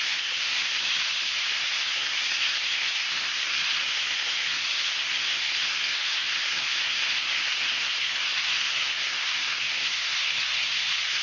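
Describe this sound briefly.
A long HO scale freight train rolling at speed around a spiral track: the steady hissing rush of many small wheels on metal rails, unbroken throughout.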